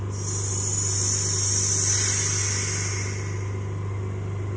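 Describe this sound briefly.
Steady hum of the rotary evaporator's vacuum system running.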